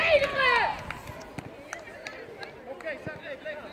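Loud high-pitched shouting on a youth football pitch in the first second, then fainter distant calls from the field with a few faint, sharp knocks.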